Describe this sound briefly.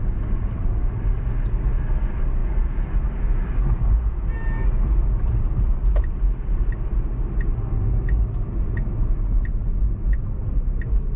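Car driving in city traffic.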